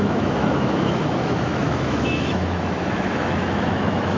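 Steady city traffic noise, an even hum of road vehicles, that cuts off just after the end.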